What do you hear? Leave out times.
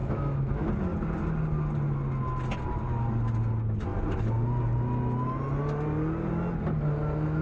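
Rally car's engine at full stage pace, heard from inside the cabin, revs climbing and dropping through gear changes and braking.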